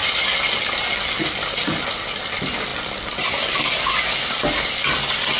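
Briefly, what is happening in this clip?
An egg frying in hot oil in a frying pan.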